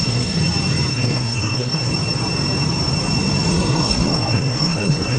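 Cicadas droning in the trees: a steady, unbroken high-pitched whine on a few fixed pitches, over a dense low rumble.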